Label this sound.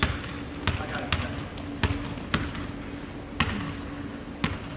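basketball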